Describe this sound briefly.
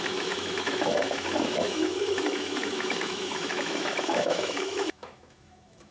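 Electric drip coffee maker brewing, gurgling and hissing as hot water percolates into the carafe.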